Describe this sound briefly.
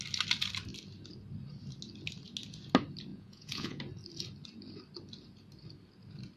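Close-miked eating: a person chewing fried fish and lettuce, with crunching, wet mouth sounds and many scattered small clicks.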